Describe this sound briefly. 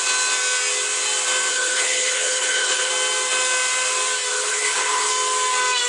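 Drill Master electric hand planer shaving a weathered oak pallet board.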